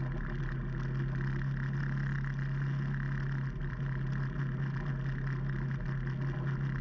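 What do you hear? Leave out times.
The engine of a 2019 Can-Am Maverick Trail 800 side-by-side, a Rotax 800cc V-twin, running steadily while the machine is driven along a trail. Its engine speed and pitch shift a few times.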